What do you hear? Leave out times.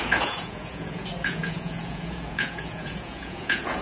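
Hand valve lapping on a motorcycle cylinder head.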